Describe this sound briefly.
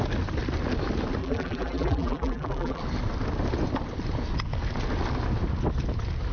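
Wind buffeting an action camera's microphone as a Nukeproof Mega mountain bike rolls down a rocky dirt trail, with tyre rumble and scattered clicks and rattles from stones and the bike.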